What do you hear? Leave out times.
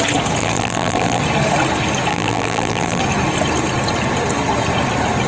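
Water gushing into a plastic water tank.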